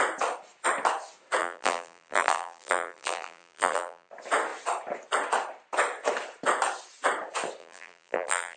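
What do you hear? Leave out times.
Table tennis ball in a long rally, struck by the bats and bouncing on the table.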